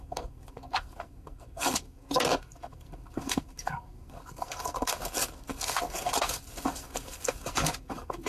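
Cardboard trading-card box being handled and its clear plastic shrink-wrap peeled off. Scattered clicks and taps, one sharper knock about two seconds in, then denser crinkling of the plastic wrap from about halfway.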